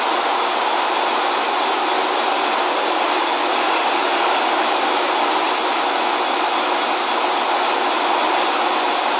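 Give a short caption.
Steady office ventilation noise: an even, unchanging rushing hiss with a faint hum under it. The grooming mantis itself makes no audible sound.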